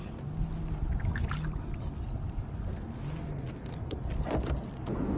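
Wind rumbling on the microphone and water noise around a fishing kayak, broken by several short, sharp sounds, the loudest about four and four and a half seconds in. A small striped bass is being brought in on the line.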